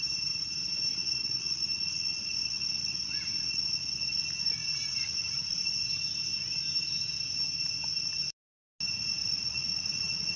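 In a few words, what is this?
insects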